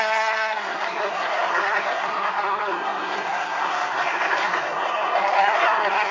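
Mini stock race cars' engines running hard together as the pack laps the track, a steady blend of several engine notes.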